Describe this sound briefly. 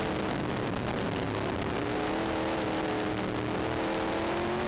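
Race car engine heard from the cockpit at race pace, loud throughout.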